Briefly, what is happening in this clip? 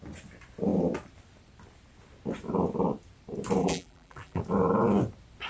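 Italian Greyhound puppies growling in play while tugging at a plush toy: a string of short growls, one after another.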